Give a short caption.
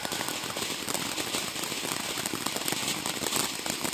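A 200-gram consumer fountain firework (Pyro Planet Prismatic) burning.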